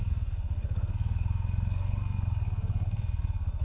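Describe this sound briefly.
Motorcycle engine running under way.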